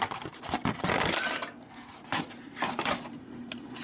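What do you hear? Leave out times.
Brown paper bag crinkling and rustling loudly as hands open it and rummage inside.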